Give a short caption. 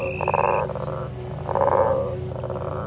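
Frogs croaking at night.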